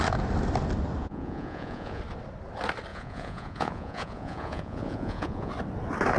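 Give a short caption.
Skateboard wheels rolling on rough asphalt, with several long scraping slides of the board along a waxed concrete curb (slappy nose slides and 50-50 grinds). Sharp clacks as the board hits the curb and lands back on the street.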